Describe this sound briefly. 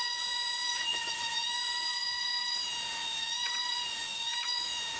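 Electric detail sander running with a steady high whine.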